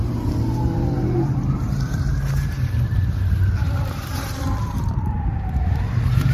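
Emergency siren in a slow wail, its pitch rising, holding and falling about every four to five seconds, with the steady low drone of a heavy engine underneath.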